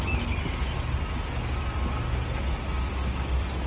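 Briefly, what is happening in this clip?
Outdoor background of a steady low rumble.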